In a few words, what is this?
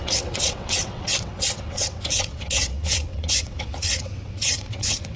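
ratchet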